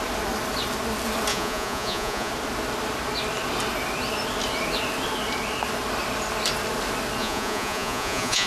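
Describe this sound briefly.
Bees buzzing steadily around wisteria blossoms.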